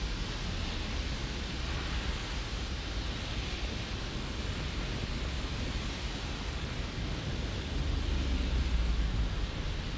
Ascolto il tuo cuore, città. I listen to your heart, city. **Several chapters SCROLL DOWN for all recordings ** - I’m walking in the rain, Monday again, in the time of COVID19 Soundwalk
"I’m walking in the rain, Monday again, in the time of COVID19" Soundwalk
Chapter CI of Ascolto il tuo cuore, città. I listen to your heart, city
Monday, June 8th 2020. San Salvario district Turin, walking to Corso Vittorio Emanuele II and back, ninety days after (but day thirty-six of Phase II and day twenty-three of Phase IIB and day seventeen of Phase IIC) of emergency disposition due to the epidemic of COVID19.
Start at 3:50 p.m. end at 4:09 p.m. duration of recording 19’11”
As binaural recording is suggested headphones listening.
The entire path is associated with a synchronized GPS track recorded in the (kmz, kml, gpx) files downloadable here:
go to Chapter LI, Monday April 20th 2020
Piemonte, Italia, 8 June